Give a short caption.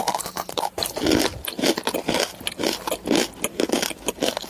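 Close-up mouth sounds of someone crunching and chewing a gritty, crumbly substance ('nakumatt'): dense, irregular crunches and crackles.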